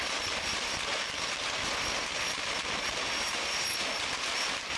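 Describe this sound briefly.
Drag-racing funny car at full power with its tyres smoking, a loud continuous crackling engine noise with a thin high whine over it.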